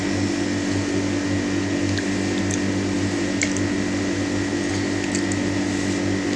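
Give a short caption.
Steady machine hum with a faint high whine, like a fan or air conditioner running in a small room.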